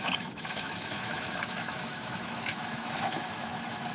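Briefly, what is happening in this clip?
Water running from a garden hose into a tractor-mounted sprayer tank, with scattered clicks and knocks of handling the sprayer fittings.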